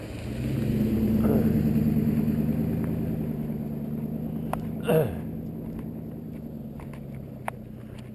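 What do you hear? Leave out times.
A vehicle on a gravel road.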